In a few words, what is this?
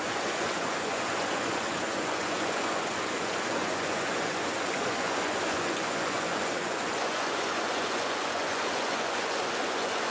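stream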